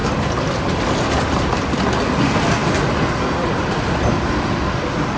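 Car driving at speed, with steady road and tyre noise.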